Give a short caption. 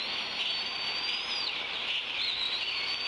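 Outdoor nest ambience: a steady high insect drone with repeated short, wavering high bird chirps.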